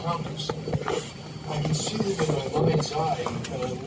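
Indistinct speech from a television documentary playing in the room, with a few light clicks in the first second or so.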